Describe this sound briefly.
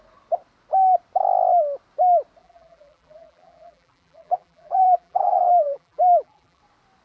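Spotted dove cooing.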